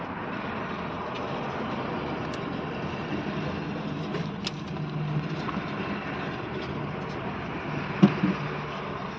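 Steady background noise with a few faint clicks as a fuse socket connector's wires are twisted and handled by hand, and a single short knock about eight seconds in.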